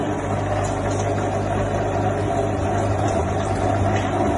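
Vitamix blender motor running steadily on low speed with the lid off, blending vegetable soup while more is poured into the jar.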